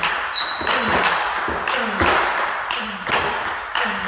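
Table tennis ball being hit back and forth in a steady backhand rally: a run of sharp clicks from bat strikes and bounces on the table, two or three a second. A brief high squeak about half a second in.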